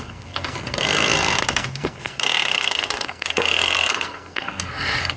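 Screen door rattling and clicking as it is handled, with two short high creaks near the middle.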